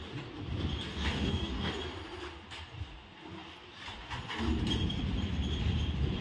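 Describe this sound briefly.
Covered BCACBM car-carrier wagons rolling past: a steady low rumble of steel wheels on rail, with clicks as the wheels cross rail joints and short faint wheel squeals a few times.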